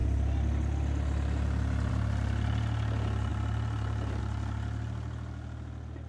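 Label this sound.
excavator engine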